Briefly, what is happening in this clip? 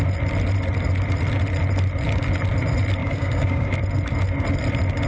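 Steady, loud, muffled rumble of road vibration and wind from a bicycle rolling along wet pavement, picked up by a GoPro Hero 2 mounted on the seat post.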